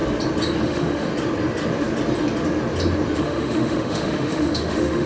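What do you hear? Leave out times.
Steady background noise: a constant low hum and hiss, with faint short high chirps or squeaks dotted through it.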